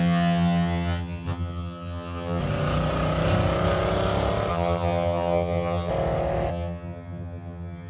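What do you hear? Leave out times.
Small-tire drag cars at the starting line: a steady low engine rumble.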